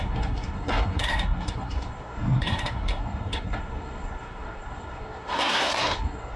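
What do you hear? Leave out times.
Steel tie-down chains being handled on a flatbed trailer deck: a string of sharp metallic clinks and knocks.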